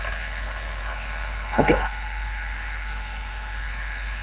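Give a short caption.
Electric hair clippers running with a steady buzz.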